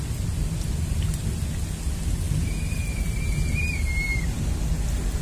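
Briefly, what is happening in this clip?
Steady loud rushing noise of rain and waterfalls streaming down a rock cutting, over a low rumble from the moving train.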